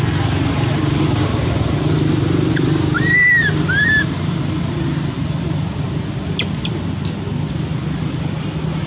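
Steady low outdoor rumble with two short, arched, whistle-like animal calls about three seconds in, the second one shorter, and a few faint sharp clicks a few seconds later.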